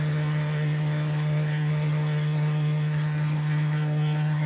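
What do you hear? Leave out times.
Car engine revved up from idle and held at high revs, heard close to the tailpipe.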